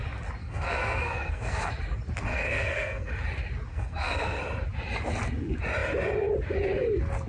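A woman breathing hard while doing lunges, with a loud breath about every second and a half. A few short pitched sounds come near the end.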